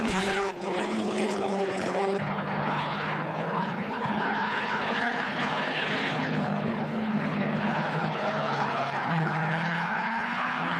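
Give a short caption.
Race car engine at high revs on a circuit, the pitch climbing and dropping again and again as it shifts gears, brakes and accelerates through corners, with a few sharp cracks on the downshifts.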